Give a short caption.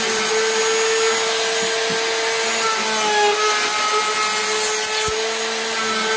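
Handheld trim router running at high speed and cutting wood, a steady high whine that sags slightly in pitch as the bit takes the wood.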